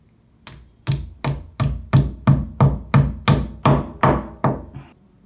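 Hammer driving a plastic wall plug into a drilled hole in the wall: about a dozen sharp blows at a steady pace of about three a second, loudest about four seconds in.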